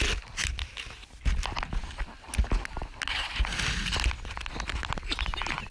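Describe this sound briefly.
Seawater splashing and slapping around a surfboard and against a waterproof camera housing, with wind on the microphone: a dense run of sharp crackles and knocks over a low rumble.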